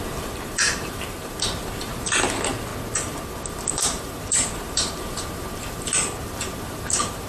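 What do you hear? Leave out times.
Close-miked eating of shellfish: faint, irregular sharp clicks and crackles, about a dozen, from shells being pulled apart by hand and from wet mouth smacks while chewing.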